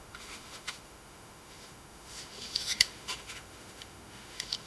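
Light clicks and rustles of hard plastic model-kit parts being handled, a 1/25 scale Jeep body shell turned in the hand. The clicks come in small clusters, the sharpest about three seconds in.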